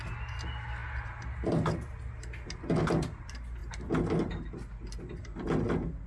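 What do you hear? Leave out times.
Small metal clicks and knocks of brass air-line fittings and valves being handled and screwed together on an air-bag suspension line, over a steady low hum.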